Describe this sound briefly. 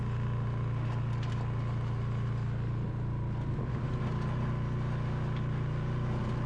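ATV engine running, just started.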